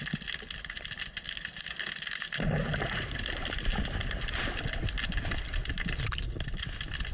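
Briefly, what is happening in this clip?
Underwater sound through an action camera: a dense crackling hiss.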